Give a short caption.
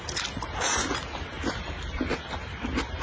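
Close-miked chewing of rice, pork and greens, with frequent short sharp clicks and wet mouth sounds.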